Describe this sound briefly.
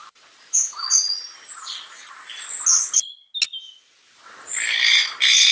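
Fire-tufted barbet (takur api) calling.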